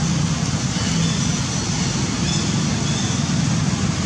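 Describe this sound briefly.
Steady low rumbling background noise.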